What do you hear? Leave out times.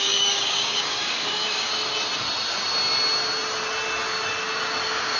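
Makita plunge router with an 8 mm straight cutting bit running under load, cutting a 10 mm deep rebate along a wooden snooker cushion capping.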